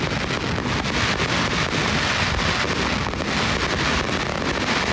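Fireworks crackling in a dense barrage, many small pops running together into a continuous loud crackle.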